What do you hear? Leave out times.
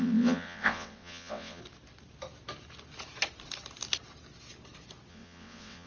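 Paper and plastic craft packaging being handled: scattered crinkles, rustles and light clicks.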